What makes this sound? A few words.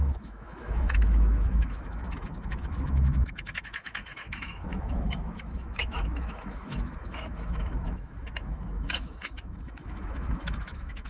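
hammer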